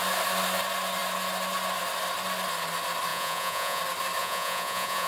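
1950s Märklin motorised model-railway turntable running, its small electric motor and gearing turning the bridge with a steady whirr and a constant high whine. About two and a half seconds in, the low hum drops slightly in pitch.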